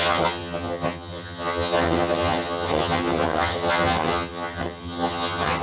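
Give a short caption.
Cardboard and plastic packaging of Pokémon card pin boxes being pulled open and handled: irregular crinkling and rustling with many short, sharp crackles.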